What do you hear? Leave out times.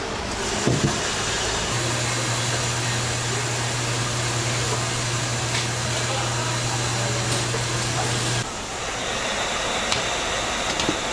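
Steady rushing hiss of steam venting from stacked stainless steel dumpling steamers, with a few light clicks.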